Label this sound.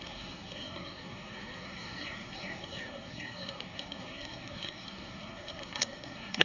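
bird chirps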